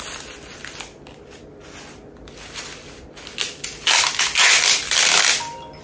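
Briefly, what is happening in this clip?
Crinkling and rustling in irregular bursts as artificial rose stems are bundled and taped together into a bouquet.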